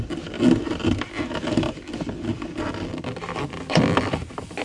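Screwdriver turning out Phillips screws from a car's plastic lower dash panel: irregular scraping and rustling, with a sharp click about three and a half seconds in.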